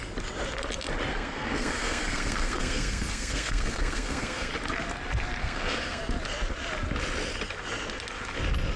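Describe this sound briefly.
Commencal full-suspension mountain bike rolling fast downhill over dirt, roots and rock: steady tyre noise and rattling from the bike, with sharp knocks now and then as it hits roots and stones.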